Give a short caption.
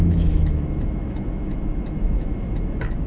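Car engine and road rumble heard from inside the moving car's cabin.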